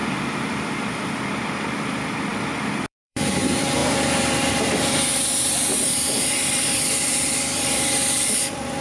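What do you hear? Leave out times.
Fire engines running steadily at a fire scene, their diesel engines and pumps giving a constant hum with steady tones.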